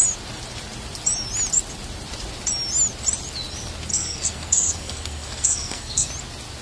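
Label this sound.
songbird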